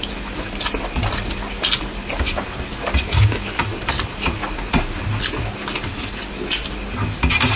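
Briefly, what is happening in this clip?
Close-up eating sounds: fingers mixing and scraping rice and fish curry on a steel plate, and mouthfuls being chewed, heard as many small wet clicks and smacks.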